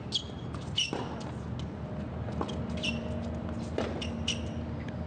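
A tennis rally on a hard court: sharp pops of a tennis ball struck by rackets and bouncing on the court, about one every second to a second and a half, beginning with a serve.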